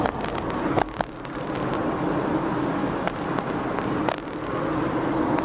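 Steady road and engine noise of a car driving in city traffic, heard from inside the cabin, with a couple of light clicks.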